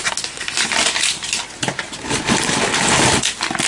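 Small plastic packaging bags crinkling and rustling as they are handled, a run of soft, irregular crackles.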